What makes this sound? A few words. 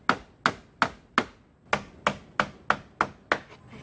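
handsaw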